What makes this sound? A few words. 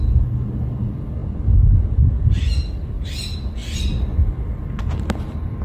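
bird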